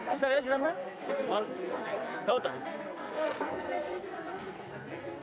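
Many people talking at once: overlapping crowd chatter with no single clear voice, and a couple of short sharp clicks.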